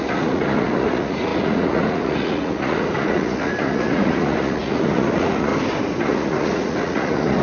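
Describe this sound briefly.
R68 subway train pulling out along the platform and away into the tunnel.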